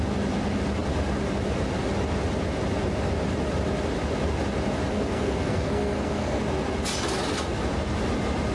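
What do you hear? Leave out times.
Inside the cab of diesel passenger locomotive SDNX 2101 under way: the engine's steady drone mixed with train running noise.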